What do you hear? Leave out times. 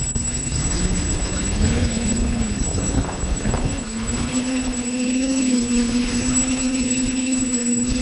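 TBS quadcopter's electric motors and propellers humming, heard from the GoPro on the airframe.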